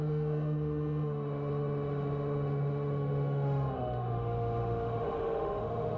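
Small outboard motor running a jon boat along at a steady pitch, then throttled back about three and a half seconds in, its pitch sliding down and settling into a lower steady drone as the boat slows.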